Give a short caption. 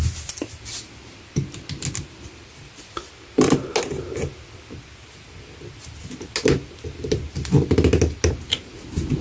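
Scattered light clicks and soft knocks of a hex driver and nut driver working a screw into a plastic Tamiya CR-01 axle housing, with the parts and tools being handled.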